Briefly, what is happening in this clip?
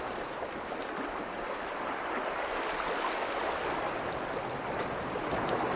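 Ocean waves washing in a steady rush that surges and eases.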